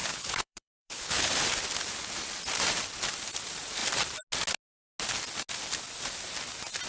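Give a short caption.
Hurricane wind and heavy rain on a security camera's microphone: a dense crackling hiss.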